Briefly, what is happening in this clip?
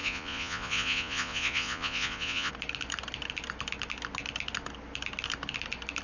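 Continuous rapid typing on a KBDFans Odin V1 mechanical keyboard: KNC Keys Green Jacket tactile switches on an FR4 plate with Infinikey Blacklight keycaps, each keystroke a sharp click.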